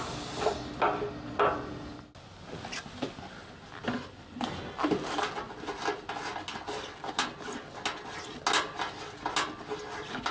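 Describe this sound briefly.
The solution tank cap of an IGEBA TF35 thermal fogger is unscrewed, and a short hiss of air escapes as the tank decompresses. Plastic and metal handling clicks follow.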